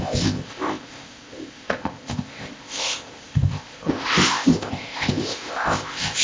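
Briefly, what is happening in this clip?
Two grapplers in cotton gis moving on a foam mat: irregular soft thuds of bodies, knees and hands on the mat, with bursts of cloth rustling and rubbing.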